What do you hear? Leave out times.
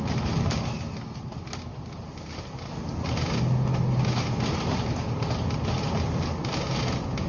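Bus engine running, heard from inside the moving bus, with light rattles and clicks.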